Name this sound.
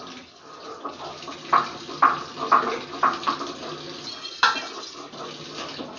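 hand mixing food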